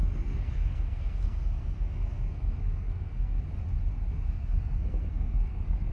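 Wind buffeting the microphone in a steady low rumble, over the wash of choppy harbour water.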